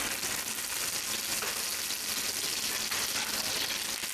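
Venison loin sizzling steadily as it is seared in a hot frying pan.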